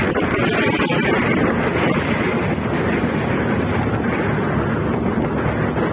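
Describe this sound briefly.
Wind rushing over the microphone of a camera riding on a moving motorcycle: a loud, steady roar of noise with the engine's low hum underneath.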